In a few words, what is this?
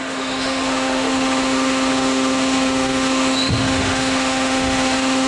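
basketball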